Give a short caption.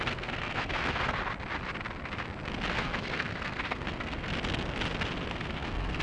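Mountain bike tyres crunching and rattling over a loose gravel dirt track, with steady wind noise buffeting the microphone and many small clicks and crackles of grit and stones throughout.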